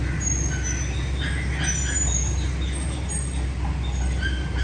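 Outdoor ambience: a steady low rumble with short, high chirps scattered through it.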